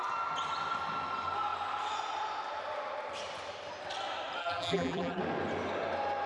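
Basketball dribbled on a hardwood court during live play in a large sports hall, with voices from players and the crowd throughout.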